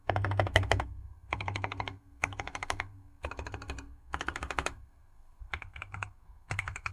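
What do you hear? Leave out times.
Typing on a modded GK68x mechanical keyboard with C³ Banana Split switches that are lubed with Krytox 205g0 and filmed, Everglide Panda stabilizers that are clipped, band-aid modded and lubed, and 3mm acoustic foam dampening: the sound test of the build.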